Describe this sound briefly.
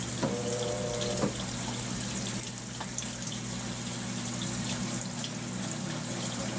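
Consul 16 kg (CWL16AB) top-load washing machine draining: water rushing and splashing in the tub over a steady low hum of the drain pump and motor.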